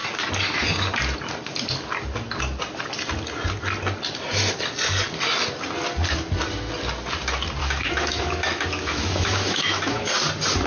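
Metal chopsticks and spoons clicking and scraping against bowls and the pan at a shared meal, with a spoon stirring through the saucy bulgogi in the pan. The sharp clicks come irregularly, with a few louder ones about four seconds in and again about nine seconds in.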